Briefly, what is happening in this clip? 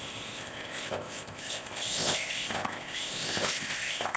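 Radio-controlled monster truck driving on concrete: its motor running and tyres scrubbing. Several sharp knocks and clatters come from the truck over the ramps and obstacles.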